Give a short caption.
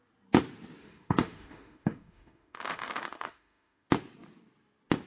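Aerial firework shells bursting: about a dozen sharp bangs at uneven intervals, with longer stretches of dense crackle in between.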